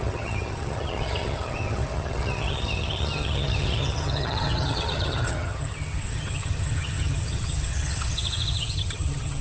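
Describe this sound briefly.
Summer outdoor ambience.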